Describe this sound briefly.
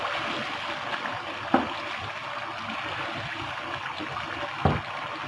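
Minced mutton simmering in its liquid in a nonstick wok, a steady bubbling hiss.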